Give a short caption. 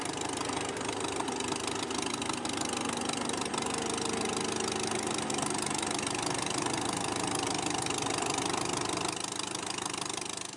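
Bücker Jungmann biplane's piston engine and propeller running close by on the ground, with changes in pitch as the power shifts.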